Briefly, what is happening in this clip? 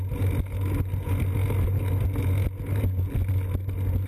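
Riding noise from a seat-post-mounted action camera on a moving bicycle: a loud, steady low rumble of wind and road vibration, with constant small knocks and rattles from the concrete sidewalk.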